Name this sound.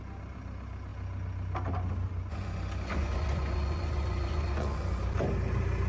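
backhoe engine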